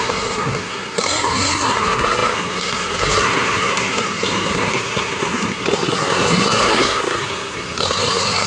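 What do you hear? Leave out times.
Belarus 510 tractor's diesel engine running, revving up and down repeatedly as it drives the front loader to scoop and lift a bucket of soil.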